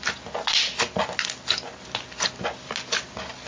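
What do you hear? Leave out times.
Clear slime mixed with eyeshadow being squeezed, folded and stretched by hand, giving a quick, irregular run of sticky clicks and pops.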